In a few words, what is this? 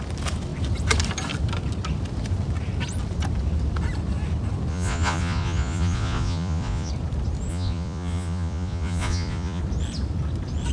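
loppers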